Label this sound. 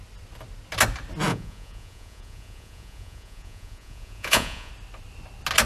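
switch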